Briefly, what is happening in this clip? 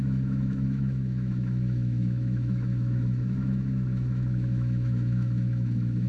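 Outboard motor on a hydrofoil boat running at a steady speed, a constant drone with no change in pitch, under the rush of water past the hull.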